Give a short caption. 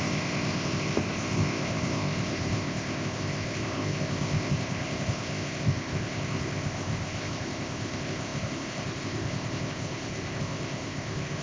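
Chilies frying in oil under the lid of a covered wok, a steady muffled sizzle.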